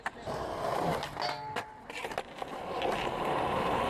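Skateboard on concrete: the wheels rolling with a rough, steady hum, and a run of sharp clacks of the board hitting the ground in the first half as tricks are popped and landed.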